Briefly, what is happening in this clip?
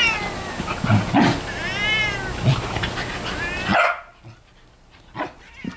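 Sheltie and cat play-fighting on carpet.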